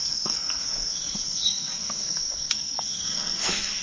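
Steady high-pitched trill of insects in the pondside vegetation, with a brief swish about three and a half seconds in as a lure is cast with a baitcasting rod.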